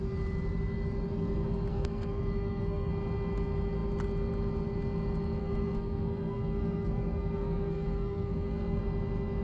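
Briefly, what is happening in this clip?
Jet airliner's engines running steadily: a constant rumble with a strong, unchanging hum.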